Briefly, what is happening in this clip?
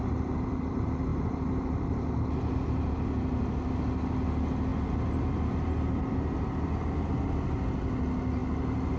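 Heavy dump truck's diesel engine running steadily, with a high whine, while the hydraulic hoist slowly raises the loaded bed to tip it; the engine note steps up slightly early on. Late on there is a short loud knock, after which the sound goes quieter.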